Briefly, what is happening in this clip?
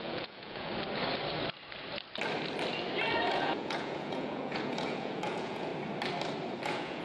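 Ball hockey stick and ball clicking and knocking on a hard sport-tile floor as a player stickhandles up the rink, over the hubbub of spectators' voices in a hall.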